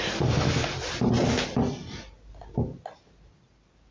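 Rustling and handling noise on a phone's microphone for about two seconds, then a few faint knocks, after which the sound drops out to silence.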